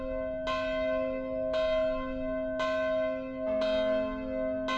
Bells of St. Joseph church, Kraków, Poland - (742) Bells of St. Joseph church
Recording of bells of Saint Joseph church at noon on Easter Monday.
Recorded with Tascam DR100 MK3
województwo małopolskie, Polska, 5 April 2021, 12:00